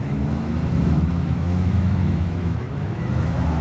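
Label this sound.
race car engines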